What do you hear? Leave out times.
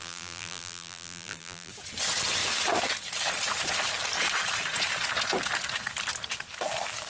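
Eggs frying in hot oil in a steel wok, sizzling, with a metal spatula scraping and tapping against the pan.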